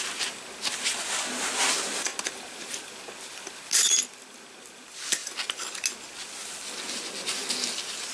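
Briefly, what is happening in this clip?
Metal tools clinking and scraping against the aluminium gear housing and bearing retaining ring of a Bosch GWS 7-115 angle grinder, with soft glove handling noise.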